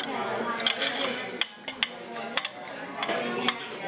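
Cutlery clinking against plates and dishes, a string of sharp clinks over indistinct voices at the table.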